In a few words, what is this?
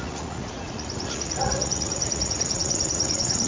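cat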